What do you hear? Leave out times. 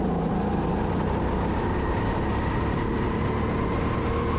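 A Sodi SR5 200cc rental kart's engine running hard through a lap, its pitch climbing and falling as it accelerates and slows for corners.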